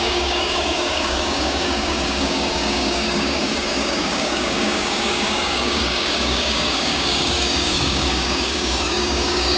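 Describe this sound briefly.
Realme TechLife robot vacuum running at Max suction.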